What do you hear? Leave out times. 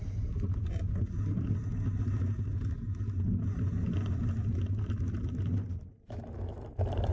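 Mountain bike ride on a dirt trail: a steady rumble of wind on the microphone and tyres on the ground.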